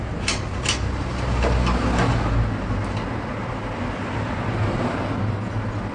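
A few sharp metallic clicks of hand tools and parts being handled on the machine's gear mechanism, over a low rumble that fades out about two and a half seconds in.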